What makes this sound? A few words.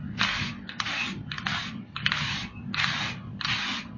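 spray can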